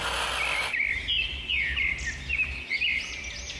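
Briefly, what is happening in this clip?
Small birds chirping in short rising and falling calls over a steady outdoor hiss. The background cuts in and out abruptly a few times.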